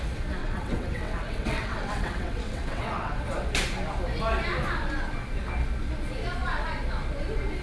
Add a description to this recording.
In the fast-food restaurant （KFC）, Traffic Sound, Binaural recordings